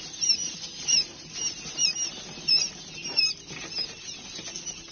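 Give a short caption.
Day-old quail chicks peeping.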